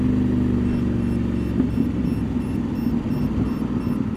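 CF Moto 800MT Explore's 799 cc parallel-twin engine running through a link pipe fitted in place of the catalytic converter, definitely loud from the saddle. It holds a steady note, then about two seconds in the sound turns rougher and uneven as the bike slows.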